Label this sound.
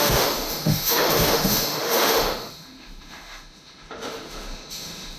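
wire mesh panel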